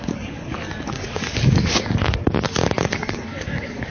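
Children's voices calling out while running on grass, loudest from about a second and a half to three seconds in, over a quiet outdoor background.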